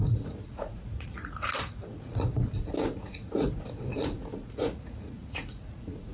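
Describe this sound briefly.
Close-miked eating sounds: crisp crunching bites of raw cucumber and wet chewing.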